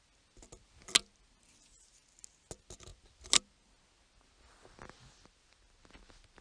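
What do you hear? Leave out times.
Side-by-side break-action shotgun being loaded by hand.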